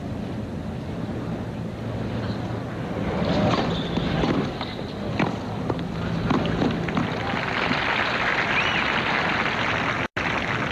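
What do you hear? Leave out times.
Tennis point on a hard court.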